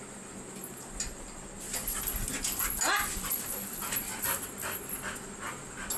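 Two Labrador retrievers play-fighting: one lets out a single high cry that slides down in pitch about three seconds in, amid scuffling and clicks as they wrestle.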